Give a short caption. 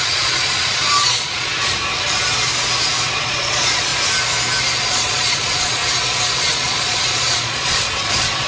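Angle grinder running against the steel of a car frame, starting suddenly, its high whine wavering in pitch, with stretches of rapid pulsing strokes later on.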